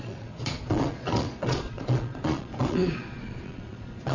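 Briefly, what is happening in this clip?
Fresh coconut being grated by hand.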